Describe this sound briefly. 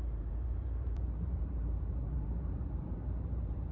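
Almond milk poured from a carton into a glass.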